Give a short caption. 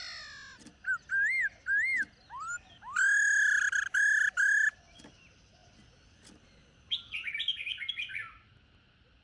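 White-cheeked laughingthrushes calling.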